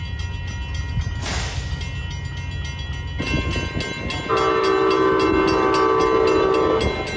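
Train horn sounding one held chord for about two and a half seconds, over the steady low rumble of a train. A short hiss comes about one and a half seconds in.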